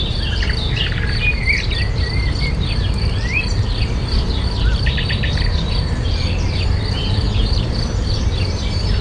Rue de Vars, Chindrieux, France - Rallye lointain
Dans la campagne à Chindrieux, la cloche sonne, grillons, oiseaux et rallye de Chautagne en arrière plan.